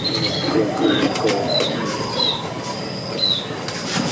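A bird chirping over and over, short high chirps that drop slightly in pitch, about one a second or a little faster, with a few light clicks among them.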